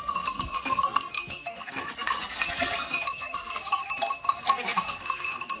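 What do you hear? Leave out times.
A herd of goats, nannies and their kids, bleating and calling to each other as the kids rejoin their mothers, with the animals' bells clanking without a break.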